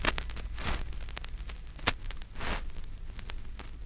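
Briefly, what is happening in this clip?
Soft rustling swishes and sharp crackles, irregularly spaced, over a low steady hum.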